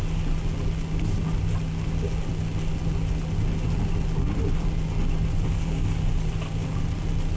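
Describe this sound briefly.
Steady low rumble of a moving passenger train heard from inside the carriage, with a constant low hum underneath.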